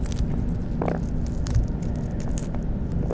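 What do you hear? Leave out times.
Fingers prising pomegranate arils loose from the white pith and membrane, giving a few faint, separate crackles and snaps as the seeds break free and drop onto the pile.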